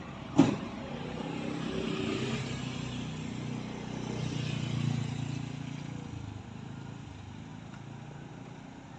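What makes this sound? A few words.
truck engine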